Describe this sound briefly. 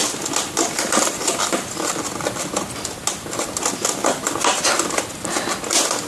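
Gerbil gnawing and shredding a cardboard box: a rapid, irregular patter of small clicks and crackles from teeth on cardboard.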